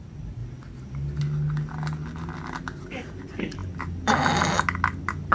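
Small handling noises from a black plastic pressed-powder bronzer compact: a short rustle with light clicks about four seconds in as it is turned over and opened, and a sharper noise near the end.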